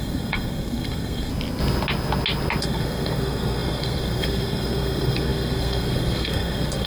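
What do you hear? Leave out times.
Thick gochujang sauce being stirred with a wooden spoon in a glass bowl, with light clicks of the spoon.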